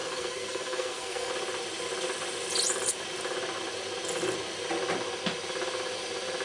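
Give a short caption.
Electric drill in a pillar stand running steadily, its tapered drill shank cutting a tapered hole into a white plastic plug held in a machine vice.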